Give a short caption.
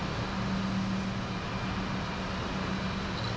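Railway station ambience: a steady low engine hum, like idling vehicles, over a constant background roar.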